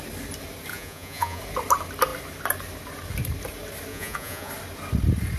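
Thick almond milkshake poured into two glass tumblers: scattered small ticks and clinks, then soft low thumps about three and a half and five seconds in, the second the loudest.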